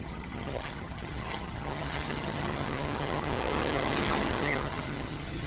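Surf washing onto a sandy beach, with wind buffeting the microphone in a constant low rumble. A wave swells up and breaks about halfway through.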